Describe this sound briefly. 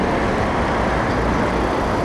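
Road traffic running steadily, with cars driving past close by.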